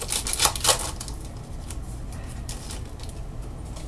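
Trading cards being handled and flipped through by hand: a quick run of crisp clicks and rustles in the first second, thinning to scattered ones after, over a steady low hum.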